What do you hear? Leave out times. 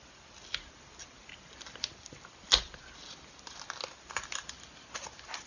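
Masking tape being slowly peeled off a model locomotive's body shell: faint crinkling and scattered small crackles.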